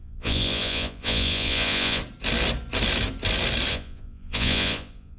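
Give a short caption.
Power ratchet running in short bursts, backing out the bolts that hold the factory rear sway bar's mounts to the axle.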